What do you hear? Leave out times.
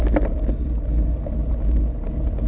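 Steady low wind rumble buffeting the microphone of a bicycle-mounted camera while riding a road bike along a highway.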